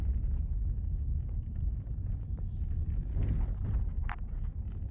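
A car driving, with a steady low rumble of engine and road noise and a brief sharp sound about four seconds in.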